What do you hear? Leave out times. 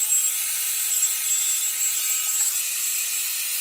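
Handheld hair dryer running steadily with a high motor whine, blowing on long hair.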